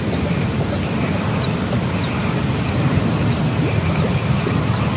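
Outdoor waterside ambience: a steady, rough low rumble with faint short chirps scattered through it.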